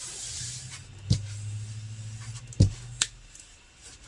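Hands rubbing and sliding across the plastic release film of a diamond painting canvas: a soft rustle in the first second, then three light taps or clicks.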